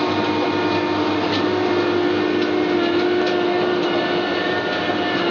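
Drilling rig's engine and hydraulic rotary drive running steadily under load with a constant hum, turning a toothed steel casing tube down into the soil. A few sharp clicks sound through it, about a second and a half, three and a half and five and a half seconds in.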